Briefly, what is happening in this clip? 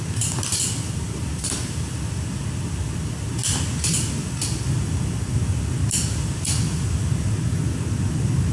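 Computer mouse clicks, about a dozen faint, sharp ones at irregular intervals, over a low steady room hum.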